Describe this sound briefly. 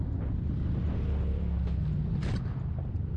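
Dirt bike engine running on a rough gravel trail, heard from the rider's helmet camera as a steady low rumble mixed with wind on the microphone, with scattered knocks throughout.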